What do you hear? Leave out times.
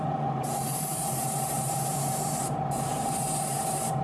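Red paint sprayed onto a die-cast model part.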